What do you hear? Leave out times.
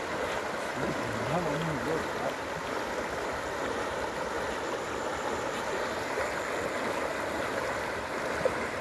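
Wide, fast-flowing river rushing and swirling past a stony bank, a steady sound of moving water.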